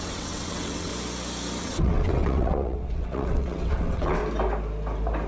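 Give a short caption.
Walk-behind gas-engine concrete floor saw running steadily as it cuts through a wet concrete slab.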